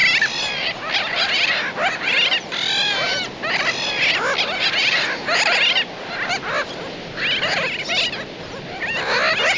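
A sooty tern nesting colony calling: many birds giving short, sharp calls that overlap continuously.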